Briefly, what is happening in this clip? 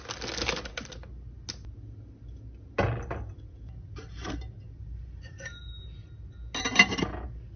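Ceramic mugs, glass canisters and metal fittings being handled and set down: a series of separate sharp clinks and taps.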